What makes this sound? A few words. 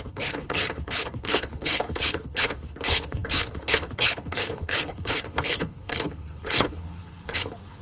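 ratchet wrench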